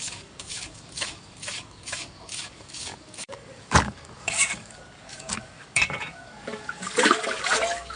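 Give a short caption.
Cut vegetables being handled in plastic bowls and baskets: scattered light clicks and taps.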